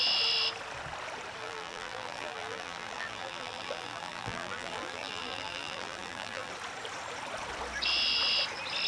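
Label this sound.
animal call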